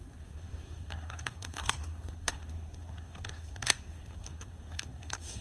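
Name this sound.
handling noise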